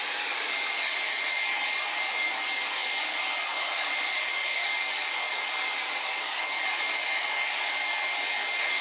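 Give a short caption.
Handheld hair dryer running steadily on high, a loud even rush of blown air with a high motor whine.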